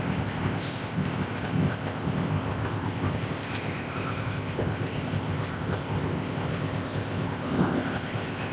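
Steady city background noise: a continuous hum of distant traffic with a low rumble, and a passer-by's voice briefly near the end.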